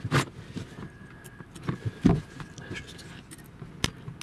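Scattered small clicks and taps of hand work at a circuit board: a soldering iron tip and a thin copper wire being set against the solder pads while a fuse wire is soldered in, with a slightly heavier knock about halfway through and a quick run of clicks near the end.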